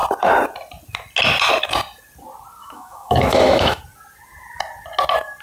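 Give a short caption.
Metal tools knocking and scraping inside the bore of a cast-iron brake/clutch master cylinder as a lock ring is worked into its groove: a string of short, separate knocks and rasps with quiet gaps between them.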